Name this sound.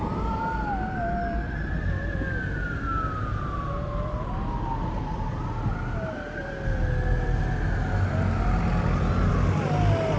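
siren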